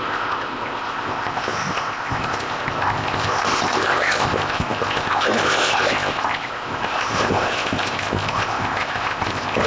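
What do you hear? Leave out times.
River water running.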